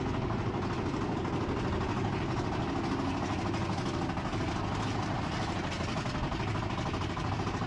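Big Thunder Mountain Railroad mine-train roller coaster running along its track, a steady loud rumble and rattle of the cars heard from a rider's seat.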